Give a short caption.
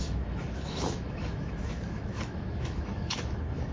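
Close-up eating sounds: chewing and crunching of crisp lettuce leaves with squid and lotus-stem salad, with many short wet clicks and crunches scattered irregularly, over a steady low rumble.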